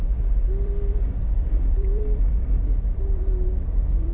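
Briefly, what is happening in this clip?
Jeep driving: steady low engine and road rumble heard inside the cabin.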